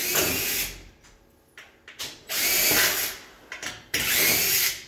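Power drill running in short bursts, three times, each about a second long with pauses between.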